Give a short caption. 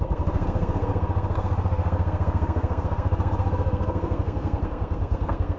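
Motorcycle engine running at a steady pace while the bike is ridden, with an even low engine beat throughout.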